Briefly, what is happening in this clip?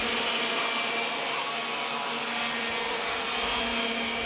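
Racing go-kart engines running at high revs, their pitch rising and falling as the karts accelerate and brake through corners.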